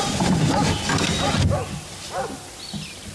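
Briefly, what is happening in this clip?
Woodland birds singing in short repeated chirping phrases.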